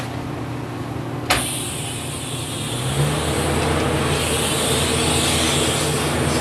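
Welding machine humming steadily, with one sharp click about one and a half seconds in. From about three seconds the hum grows louder and more hiss comes in.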